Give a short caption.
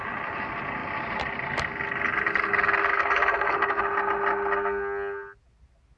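OO gauge model train running into the station: a steady motor hum and wheel rumble on the track with a few sharp clicks, growing louder as it comes close.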